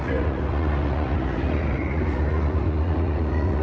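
A steady low rumble with a murmur of crowd noise over it.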